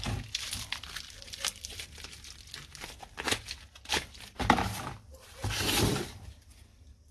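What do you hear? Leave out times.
Bubble wrap crinkling and crackling as it is handled and pulled open to unwrap circuit boards, irregular.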